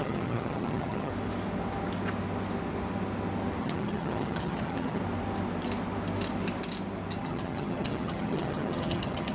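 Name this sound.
knife filleting fish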